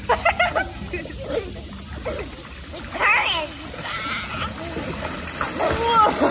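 A young child's high-pitched squeals and babble in short bursts, with water splashing as she swims with an adult.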